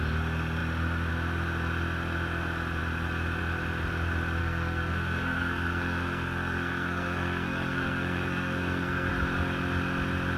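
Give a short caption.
Snowmobile engine running steadily under way.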